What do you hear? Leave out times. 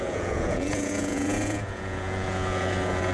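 Dirt bike engine heard from on board while riding a motocross track, revving up and down in pitch as the rider accelerates and backs off.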